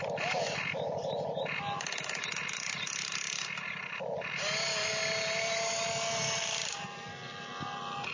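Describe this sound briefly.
Toy RC excavator's small electric motors and plastic gears whirring as the boom, bucket and cab move.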